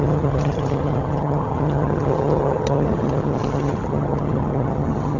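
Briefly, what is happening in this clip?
Boeing 747-400's four jet engines rumbling as it climbs away, the sound slowly fading.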